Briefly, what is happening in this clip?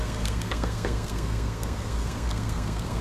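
Gas burners running under griddles of chicken and fried rice: a steady low roar with light sizzling and crackling from the hot food, and a few faint clicks.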